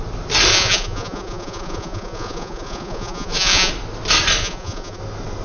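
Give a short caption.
Three short rustling, scuffing noises as a large plush mascot costume is shuffled into place at a microphone podium, over a steady low hum.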